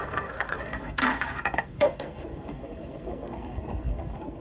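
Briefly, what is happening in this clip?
A ball rolling and rattling around a plastic spiral marble-run track, with sharp clacks as it knocks against the track.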